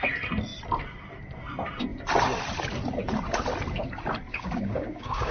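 Water splashing in two bursts, about two and a half seconds in and again near the end, as a small mulloway (jewfish) is brought up to the surface at the boat.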